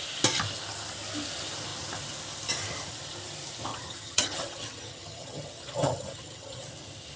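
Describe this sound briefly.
Chicken pieces and green masala paste sizzling in a kadai, gradually quietening, while a metal spatula stirs them with scattered clicks and scrapes against the pan. The masala is being sautéed until its raw smell cooks off.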